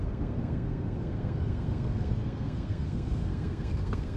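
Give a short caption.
Steady low rumble of wind buffeting the microphone outdoors.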